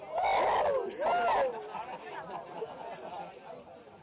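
Two loud sung-out voice calls in the first second and a half, the tail of a festive chant, then a crowd of people chattering.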